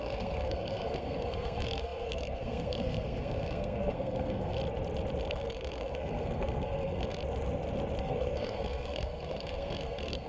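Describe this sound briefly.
Steady wind rush and rumble on the microphone of a camera mounted on a moving road bike, mixed with rolling noise from the road.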